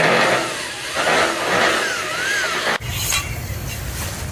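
Cordless drill driving a screw up through a metal curtain-rod bracket into the overhead beam, its motor whine rising and falling several times as the trigger is worked. It stops suddenly about three seconds in, leaving faint outdoor background and a single click.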